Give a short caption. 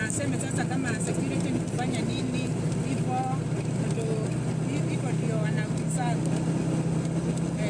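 Steady drone of a moving road vehicle's engine and tyres heard from inside it, with indistinct voices talking under it.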